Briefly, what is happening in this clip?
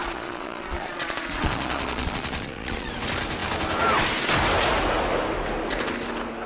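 Combat sound.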